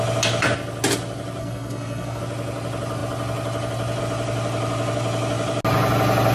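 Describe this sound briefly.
A motor running with a steady hum.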